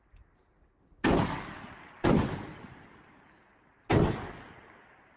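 Three loud rifle shots from a firing line, the second about a second after the first and the third about two seconds later, each fading away in a long echo.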